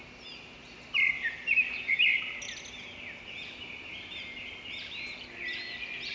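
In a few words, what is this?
bird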